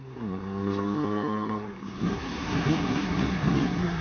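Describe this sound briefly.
A run of short takes of turbodiesel cars accelerating hard. In each the engine note climbs, drops at a gear change and climbs again.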